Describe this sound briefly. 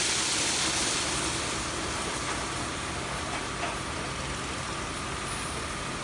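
Automatic rollover car wash at work: its rotating brushes and machinery running with a steady rushing noise.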